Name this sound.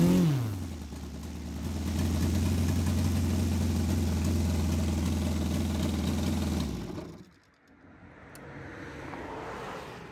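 model aircraft engine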